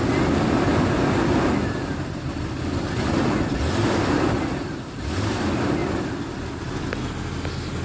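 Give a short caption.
Jeep Cherokee XJ engine running just after a cold start, revved up and down several times.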